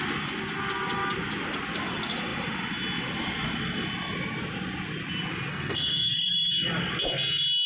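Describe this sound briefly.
Street traffic noise: vehicle engines running steadily.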